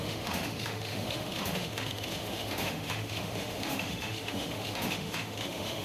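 Paper cup blank punching machine running, with a steady mechanical hum and rush and frequent sharp clicks as it cuts printed paper blanks.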